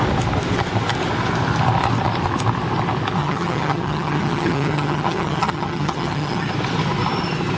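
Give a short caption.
City street traffic: a steady rumble of passing vehicles, with scattered sharp clicks and knocks.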